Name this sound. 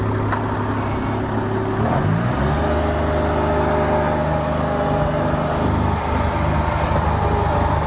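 skid-steer engine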